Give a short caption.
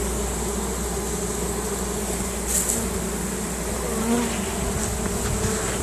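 Honey bee swarm buzzing in a steady, dense hum as the bees march into a new hive box.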